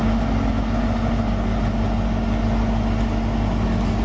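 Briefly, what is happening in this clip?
Class 43 HST power car's diesel engine running steadily at a standstill, a loud, even hum.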